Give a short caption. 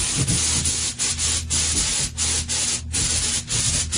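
HVLP paint spray gun hissing as it sprays, the air cutting off and coming back again and again as the trigger is released and pulled between passes.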